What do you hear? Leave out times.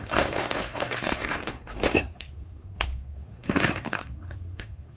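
Clear plastic jewellery packets crinkling as they are handled.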